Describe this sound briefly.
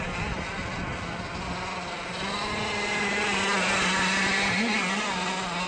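Go-kart engine running as the kart circles, its pitch rising and falling with the throttle.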